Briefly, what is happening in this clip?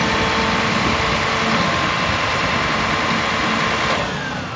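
Scania P114 truck's diesel engine idling steadily.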